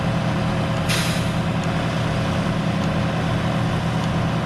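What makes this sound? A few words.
fire truck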